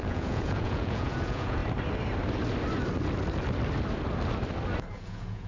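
Bay boat running fast across open sea: a heavy rush of wind on the microphone over engine and hull-on-water noise. It cuts off suddenly about four and a half seconds in, leaving a quieter wash of wind and water.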